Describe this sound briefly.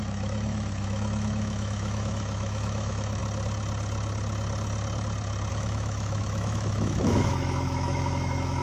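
A steady, loud engine drone that changes pitch and tone several times.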